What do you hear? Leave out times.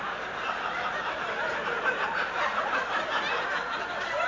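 Audience laughing together after a punchline, a sudden loud burst that stays up, easing only slightly.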